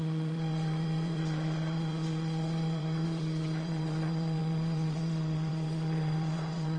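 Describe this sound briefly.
Small DC spindle motor of a homemade desktop PCB milling machine running at a steady pitch while milling, a constant hum with a stack of overtones.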